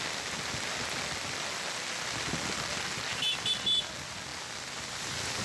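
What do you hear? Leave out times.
Steady heavy rain falling on a wet road, mixed with the rushing of a river in flood.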